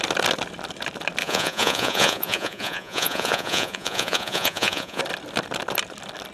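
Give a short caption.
Mountain bike riding over a dirt singletrack, heard close up from the frame of a Specialized Stumpjumper: tyres rolling and crunching on the dirt while the bike rattles and clatters over bumps.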